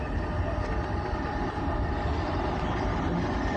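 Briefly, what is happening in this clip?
Locomotives approaching and passing on rails, growing louder as they draw near.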